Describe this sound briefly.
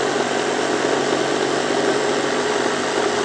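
Cordless one-handed reciprocating saws running steadily at full speed, their blades sawing down through a wooden board under a hanging 5-pound weight.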